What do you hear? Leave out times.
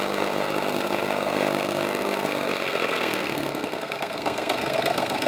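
See-through LiquidPiston rotary engine running on gasoline on a dyno.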